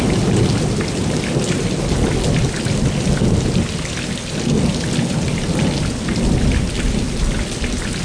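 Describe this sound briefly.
Thunderstorm.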